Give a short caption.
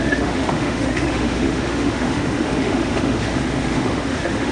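Water trickling and running steadily, with faint small drips and splashes.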